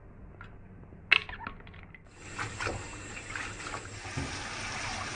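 A sharp clink about a second in. Then, from about halfway, steady water splashing and running as hands wash fresh herbs in a metal bowl in a sink.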